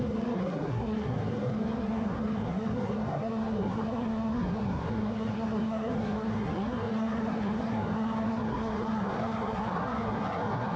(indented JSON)
{
  "date": "2011-09-06 08:55:00",
  "description": "From Trapani to Favignana Island on the Simone Martini boat.",
  "latitude": "38.01",
  "longitude": "12.51",
  "altitude": "6",
  "timezone": "Europe/Rome"
}